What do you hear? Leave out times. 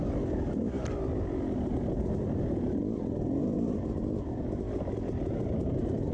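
Yamaha YZ250 two-stroke dirt bike engine heard on board while riding a trail, revving up and falling back over and over as the rider works the throttle and gears.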